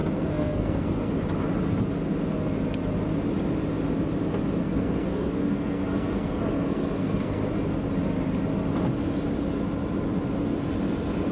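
JCB backhoe loader's diesel engine running steadily under digging load, heard from inside the cabin as a loud, even drone while the backhoe scoops mud.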